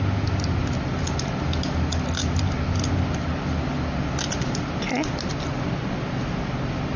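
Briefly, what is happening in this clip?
Long acrylic nails and crinkly nail transfer foil being rubbed and pressed onto a plastic nail tip.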